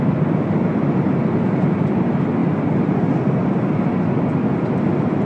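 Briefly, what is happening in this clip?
Airliner cabin noise at cruising altitude: a steady, even rush that does not change.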